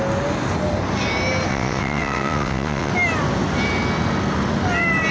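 Cats meowing softly: a handful of short meows at different pitches, one a little louder about three seconds in.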